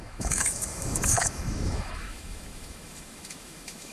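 Metallic jangling with rustling grass in the first second and a half, then fading: pliers and the lure's hooks being worked at the mouth of a landed largemouth bass to unhook it.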